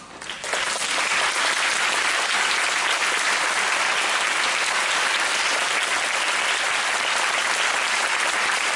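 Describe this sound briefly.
Audience applauding.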